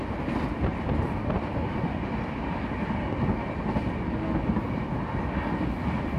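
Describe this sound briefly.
Indian Railways passenger coach running at speed, heard from its open door: a steady rush of wheels on rail with clickety-clack from the track.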